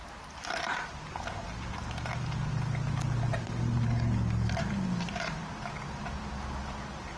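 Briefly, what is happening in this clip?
Dogs chewing on a cat carcass: scattered, irregular crunching bites, faint.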